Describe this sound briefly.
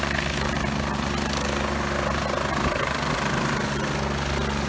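Helicopter hovering close over a ship's deck, its rotor and engine running steadily: a continuous rush of rotor noise over a steady low hum.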